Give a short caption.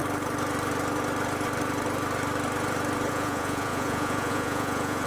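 Walk-behind lawn mower's single-cylinder engine catching on the first pull and running steadily at full speed.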